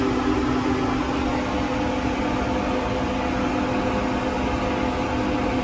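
Steady machinery hum inside a Cassiopeia sleeper-car compartment: a low drone with a few fixed tones over an even hiss.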